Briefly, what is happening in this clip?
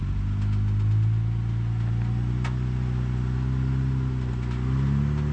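Jeep Wrangler Rubicon engine working under load on a rock climb.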